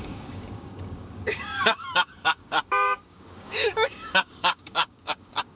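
A short car-horn honk, a recorded horn sound played through a small Bluetooth speaker inside the car, about three seconds in. Short bursts of laughter come before and after it.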